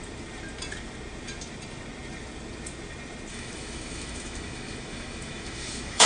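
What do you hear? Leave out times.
Frozen brown rice being tipped from a plastic bag into a stainless steel stockpot, with metal clattering. It is mostly quiet.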